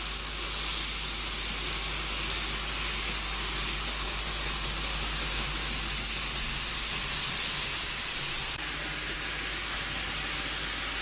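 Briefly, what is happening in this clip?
N gauge model trains running on the layout: a steady whirring with a constant low hum underneath.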